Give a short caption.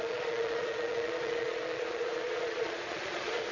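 Model trains running on a three-rail layout, a steady rumble of wheels on track.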